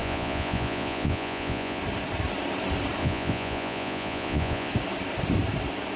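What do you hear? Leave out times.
Steady mechanical hum, like a fan or small motor running.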